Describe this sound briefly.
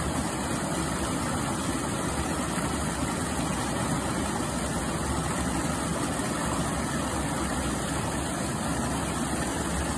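Steady rush of a small waterfall and mountain stream cascading over rocks.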